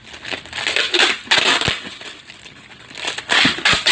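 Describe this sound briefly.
Heavy packing-tape and plastic wrapping crinkling and rustling as it is handled and pulled open by hand, in three uneven spells.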